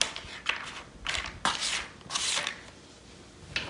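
Cardboard jigsaw puzzle pieces being stirred and dropped in a cardboard box lid: a handful of short, light rattles over the first three seconds and one more near the end.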